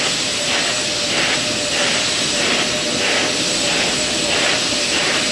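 Steady hiss of background noise with a faint steady hum.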